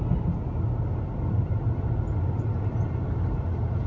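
Car's engine and tyres heard from inside the cabin as it rolls slowly in: a steady low rumble.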